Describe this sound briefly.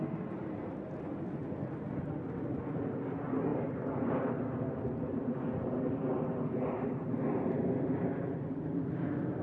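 Diesel-electric freight locomotive approaching on the main line, its engine a steady low rumble that slowly grows louder.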